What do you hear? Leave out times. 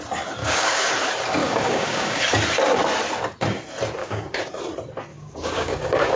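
Rustling and scraping of a cardboard box and its packaging as a keyboard is taken out.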